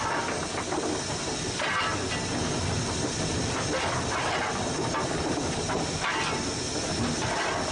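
Cab noise of GNR N2 steam tank locomotive No. 1744 under way: a loud, steady rush of steam and running noise with rail clatter and recurring louder surges.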